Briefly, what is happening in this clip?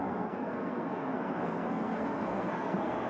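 BMW 330d Touring, with its straight-six diesel, driving along a road at speed.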